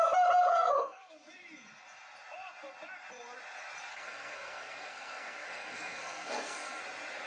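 A loud shout lasting about a second and a half, far louder than the TV sound, from someone reacting to a dunk. After it cuts off, the arena crowd on the TV broadcast carries on at a much lower level.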